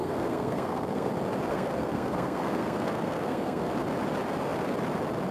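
Four-engined Airbus A380 jet airliner on final approach just before touchdown, its engines giving a steady, even roar that neither rises nor falls.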